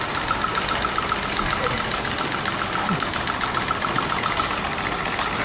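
Small gamma-type Stirling engine running on an alcohol flame, giving a steady, rapid, even mechanical ticking.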